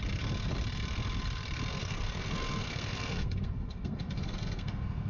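Lucas portable swing-blade sawmill's engine running steadily with the blade spinning. About three seconds in, the higher hiss falls away while the engine note carries on.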